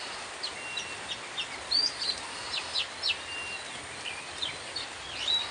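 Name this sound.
birds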